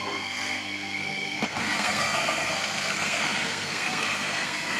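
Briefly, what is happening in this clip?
Remote-controlled electric sprayer hose reel running: a steady hum with a few light clicks.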